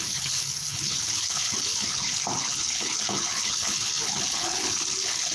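Pan of salted water boiling with a steady hiss as rolled oats are stirred in with a wooden spatula, which knocks and scrapes against the pan a few times around the middle, most sharply about two and a half seconds in.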